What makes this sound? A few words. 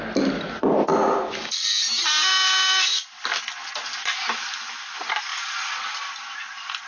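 cordless drill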